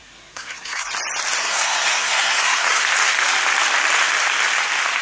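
Audience applauding: the clapping starts about half a second in, builds quickly and holds as steady applause.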